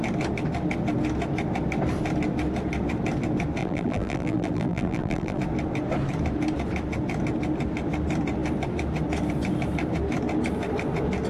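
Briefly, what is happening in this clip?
Diesel train engine running, heard from the driver's cab as the train travels.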